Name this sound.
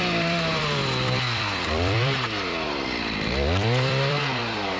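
chainsaw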